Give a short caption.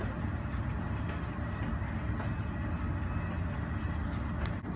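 Steady low rumble of airport noise heard from inside the terminal through the window glass, with a faint steady high tone over it.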